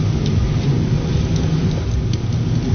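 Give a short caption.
A steady low hum.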